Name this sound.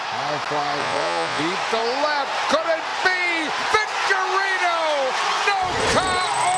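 crowd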